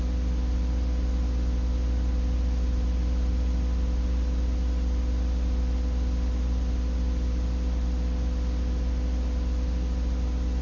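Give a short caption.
Steady electrical buzz with hiss, the transfer noise of a silent film: a low hum with a few fixed higher tones above it, unchanging throughout.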